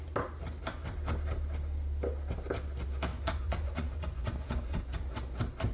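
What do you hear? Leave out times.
Large kitchen knife mincing garlic on a wooden cutting board.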